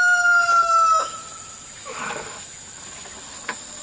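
A rooster crowing: the end of one long call held at a slightly falling pitch, which stops about a second in. A steady high insect drone runs underneath, and there is a small click near the end.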